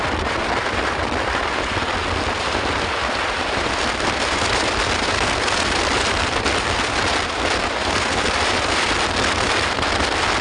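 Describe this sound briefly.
Wind rushing over a phone microphone on a moving two-wheeler at speed, mixed with road noise: a steady loud hiss over a low rumble.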